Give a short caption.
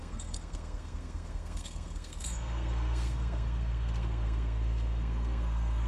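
LKT 81 Turbo skidder's diesel engine idling while steel chain clinks against the logs.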